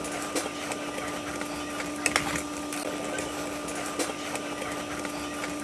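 A few faint clicks and taps from handling a G4 iMac's aluminium base plate and screws, over a steady low hum.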